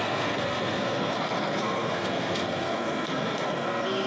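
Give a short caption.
Fuluri fritters deep-frying in a kadai of hot oil, sizzling steadily under street traffic noise.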